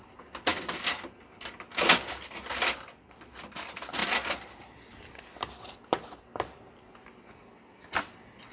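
Plastic paper cassette of a Canon printer being handled: a series of sharp clicks and knocks, with short plastic rattles, as the tray and its parts are pushed and slid.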